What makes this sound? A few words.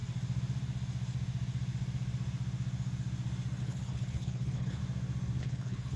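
vehicle engine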